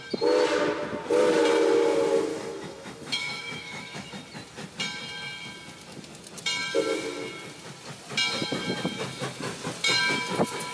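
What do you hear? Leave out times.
Southern Railway 2-8-0 steam locomotive No. 630 approaching.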